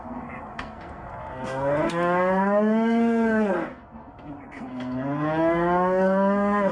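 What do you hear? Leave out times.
Cow bellowing in labour as her calf is pulled with a calf jack.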